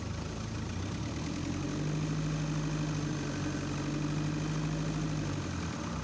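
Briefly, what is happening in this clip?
Off-road vehicle's engine running at low speed, heard from on board.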